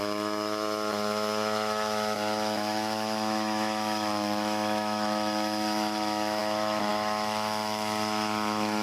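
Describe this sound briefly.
The engine and propeller of a homemade crop-spraying aircraft running at a steady high speed as it hovers, with a few brief dips in pitch.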